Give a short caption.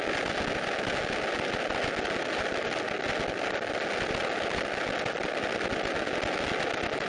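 Steady, loud running noise of a moving vehicle heard from inside it, a constant rush with fast, dense crackling and rattling.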